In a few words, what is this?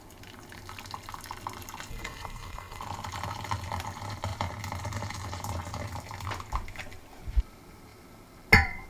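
water pouring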